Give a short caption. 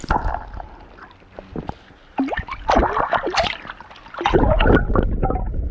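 Water sloshing and splashing around a landing net at the surface.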